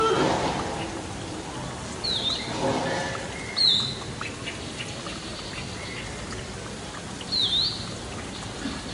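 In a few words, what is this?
monkey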